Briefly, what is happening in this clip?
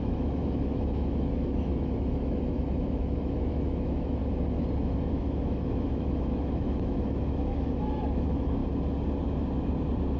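Steady low drone of running heavy machinery, with a few steady tones in it.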